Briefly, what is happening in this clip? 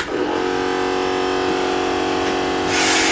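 Battery-operated tin toy robots switched on.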